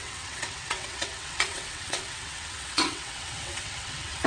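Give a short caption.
Boiled jackfruit sizzling in a hot metal wok as it is stirred with a metal spatula, with about ten sharp clinks of the spatula against the pan.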